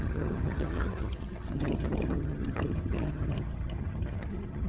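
Mountain bike moving over a rough, rooty trail: irregular clicks and clatter over a steady low rumble of wind on the microphone.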